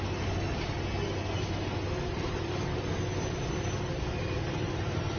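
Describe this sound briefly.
Track-laying machine running steadily inside a rail tunnel, its engine and sleeper conveyor making an even, continuous machine noise with a low hum.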